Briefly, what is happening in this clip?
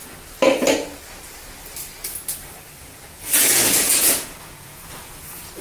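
Stainless steel bowl and spoon being handled.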